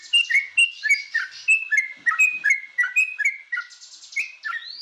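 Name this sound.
bulbul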